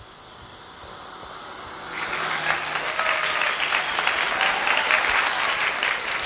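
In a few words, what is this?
applause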